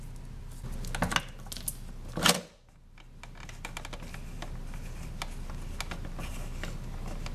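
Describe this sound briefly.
Plastic Play-Doh Hulk figure being handled: about five sharp plastic knocks and taps, spread out, as it is pressed down onto Play-Doh and lifted off, over a steady low hum.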